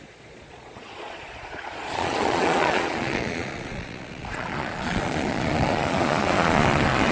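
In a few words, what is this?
waves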